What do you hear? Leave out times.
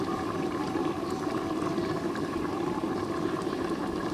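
Chicken simmering in a chili sauce in an aluminium wok under a glass lid, a steady bubbling boil as the chicken stews until tender.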